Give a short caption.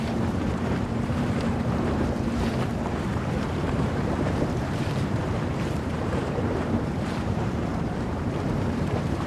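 Moonen 85 motor yacht cruising past at speed: a steady rush of water from its bow wave and wake, with wind buffeting the microphone.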